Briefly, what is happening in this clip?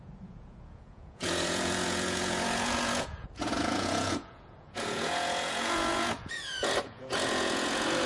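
A handheld power driver run in about six short bursts, some speeding up and slowing down, as fasteners are driven into the rough-sawn beam joint.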